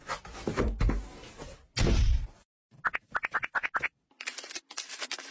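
Handling of a plastic foldable drone and its foam case: knocks and a heavy thump about two seconds in, then a quick run of sharp clicks as the arms are swung open, followed by rustling.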